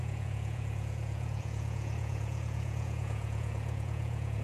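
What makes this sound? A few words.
aircraft engine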